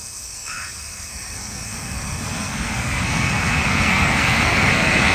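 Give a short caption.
Tokaido Shinkansen high-speed train passing on a viaduct at speed.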